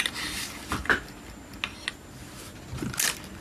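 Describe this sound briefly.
Abu Garcia Ambassadeur 2500C baitcasting reel being worked by hand.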